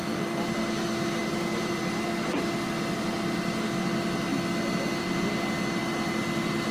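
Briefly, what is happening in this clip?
Excavator engine running steadily, a constant hum with a thin high whine over it.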